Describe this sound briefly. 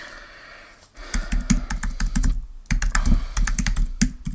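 Typing on a computer keyboard: two runs of quick keystrokes.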